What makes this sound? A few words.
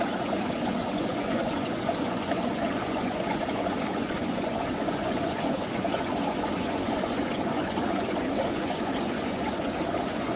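stream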